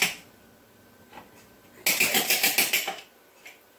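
A utensil clicking rapidly against a container as ghee is spooned into a blender cup: a short run of quick taps, about eight a second, dies away just after the start, and a second run of about a second comes roughly halfway through. She calls the noise "really obnoxiously loud."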